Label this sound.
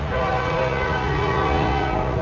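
train horn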